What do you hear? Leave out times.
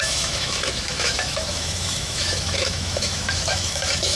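Stirring and knocking inside a clay pot of simmering chicken soup, with many sharp clicks of a utensil against the pot over a steady hiss.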